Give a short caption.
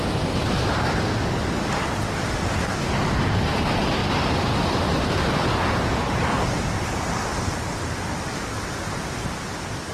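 Wind blowing over the microphone of a crashed drone's camera lying in grass, with no motor running.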